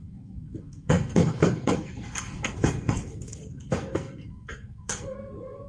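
Steel spoon clinking and scraping against a steel pot and other steel utensils: a quick run of sharp clinks from about a second in, then a few scattered taps.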